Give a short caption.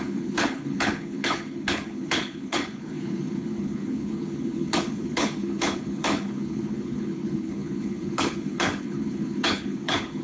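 Hand hammer striking a red-hot mild-steel bar on an anvil while drawing out a taper.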